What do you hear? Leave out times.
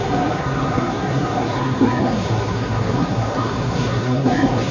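Skyjet 512 large-format flex printer running while printing.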